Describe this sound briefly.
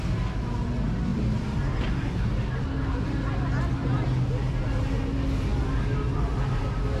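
Busy street-market ambience: a loud, steady low rumble of vehicles with scattered voices from the crowd.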